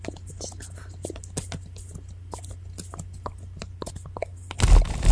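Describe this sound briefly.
Close-miked crinkling and small clicks of a paper butterfly being handled and its wings bent between the fingers.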